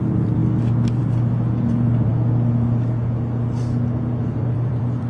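A steady low mechanical hum, like a motor running, with a few faint clicks.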